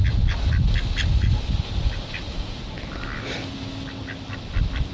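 Ducks quacking: a quick run of short quacks, about four a second, fading out after about two seconds, then one more call about three and a half seconds in.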